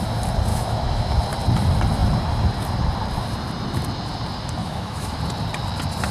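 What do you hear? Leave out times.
Steady high-pitched insect chorus, with a few soft scattered clicks and a low rumble underneath.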